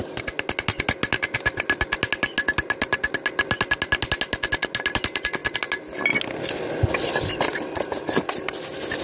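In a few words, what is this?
chipping hammer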